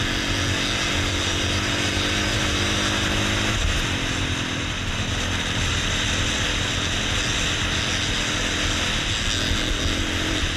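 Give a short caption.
Dirt bike engine heard from on board while riding, its pitch rising and dropping back several times as it pulls through the gears, over a steady rushing noise.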